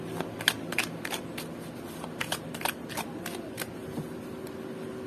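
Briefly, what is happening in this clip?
Oracle card deck being shuffled by hand.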